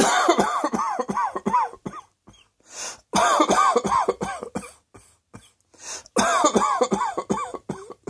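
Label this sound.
cough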